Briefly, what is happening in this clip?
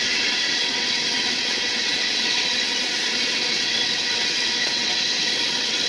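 Empty covered hopper cars of a grain train rolling past: a loud, steady noise of steel wheels on rail.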